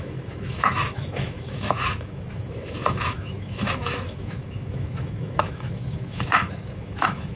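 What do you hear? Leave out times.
Kitchen knife cutting tomato, red chillies, shallots and garlic on a wooden cutting board.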